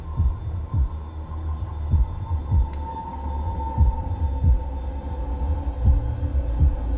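Film-score tension cue: low, heartbeat-like double thumps about every two seconds over a steady low drone and a thin high held tone.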